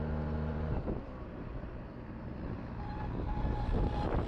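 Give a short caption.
Engine of the vehicle the camera rides on, pulling along the road.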